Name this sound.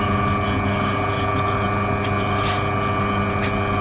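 drill press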